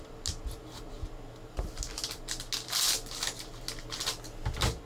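Trading cards handled on a desk with scattered clicks and taps, and a foil card pack's wrapper crinkling as it is torn open about two to three seconds in.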